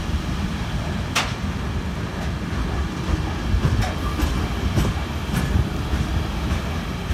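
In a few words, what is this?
train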